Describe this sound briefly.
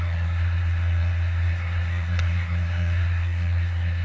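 Boat motor running steadily under way.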